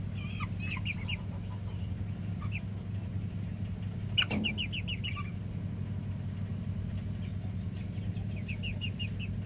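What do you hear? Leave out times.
Young aseel chickens calling in quick runs of short, high peeps, in several bouts, over a steady low hum.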